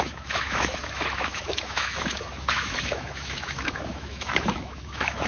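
Irregular splashing and swishing of someone wading through shallow flooded marsh water and grass, with no steady rhythm.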